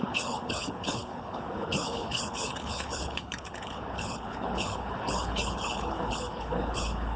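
Aerosol can of clear spray paint hissing out in many short spurts, about three half a second in quick runs of three to five, as a clear coat is misted onto a latex mask.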